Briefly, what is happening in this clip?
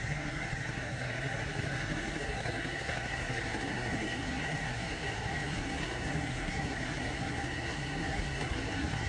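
Compact tractor's engine running at a steady idle.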